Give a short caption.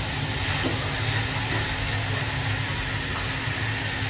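Cabbage and prawn bhaji sizzling steadily in a kadhai over a gas flame.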